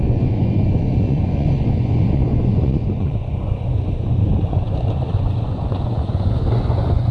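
Honda 400EX quad's single-cylinder engine riding up a dirt trail, growing louder through the middle seconds as it nears, over a steady low engine hum and some wind on the microphone.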